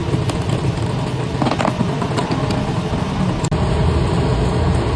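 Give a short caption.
A steady low background rumble with a few isolated sharp clicks.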